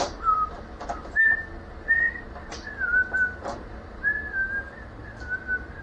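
A person whistling a wandering tune in short phrases, one note at a time sliding up and down. A sharp click at the start and a few lighter taps come from handling the corner trim against the camper's aluminium skin.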